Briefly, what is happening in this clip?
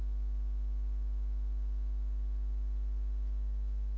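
Loud, steady electrical hum with a deep 50 Hz buzz and a long stack of overtones, holding the same level throughout.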